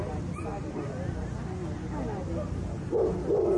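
A dog barking twice about two and a half seconds in, a short bark and then a longer one, over low background voices.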